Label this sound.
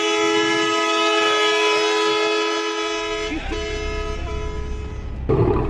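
vehicle horn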